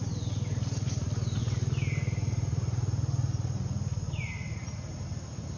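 A motor vehicle's engine drone that swells to a peak around the middle and then eases off, as of a vehicle passing. A bird gives a short curved chirp twice, about two and a half seconds apart.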